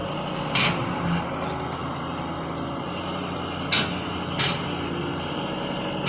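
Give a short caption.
International 8600 truck's diesel engine running steadily at low speed as the truck is moved.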